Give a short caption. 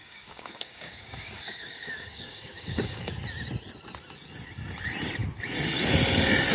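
Traxxas TRX-4 Bronco RC crawler's electric motor and gearbox whining, rising and falling with the throttle as it crawls over loose dirt.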